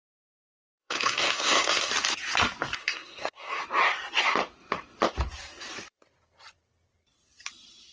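Packaging of a Samsung Galaxy S22+ being torn and crinkled during unboxing, starting about half a second in, with a few sharp taps and a low thump about four and a half seconds in. A faint tick follows near the end.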